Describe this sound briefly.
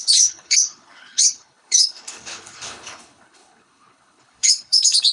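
Small cage parrots (budgerigars and cockatiels) chirping in quick bursts of high, rapid chirps with short pauses between.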